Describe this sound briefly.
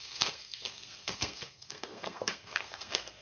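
A diamond-painting kit's packet crinkling and crackling as it is handled and cut open with scissors.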